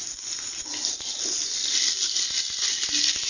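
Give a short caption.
Hot oil sizzling and crackling steadily in a frying pan: a tadka (tempering) of mustard seeds and cumin, with chopped green chillies just added.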